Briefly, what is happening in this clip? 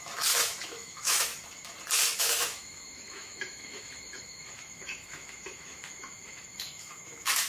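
Bites and chewing of a large, thin, crispy flatbread cracker: loud, sharp crunches in clusters.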